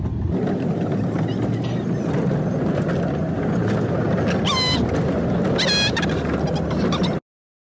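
Two short, high gull calls about five and six seconds in, over a loud, steady rumbling noise. The sound cuts off abruptly shortly before the end.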